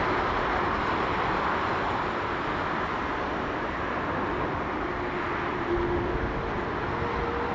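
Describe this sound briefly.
Airbus A350-1000 jet engines (Rolls-Royce Trent XWB) as the airliner passes low overhead on final approach.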